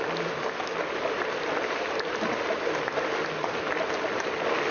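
Baseball stadium crowd clapping: many hands clapping at once over a steady crowd hum, with faint voices among it.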